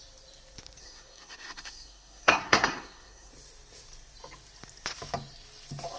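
Wooden spatula stirring cabbage leaves in a frying pan: scattered knocks and scrapes against the pan, with a louder clatter of several knocks about two seconds in.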